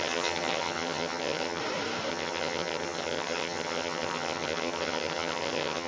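Steady, even hiss of background air noise, like a fan or air handler running, with one faint click less than half a second in.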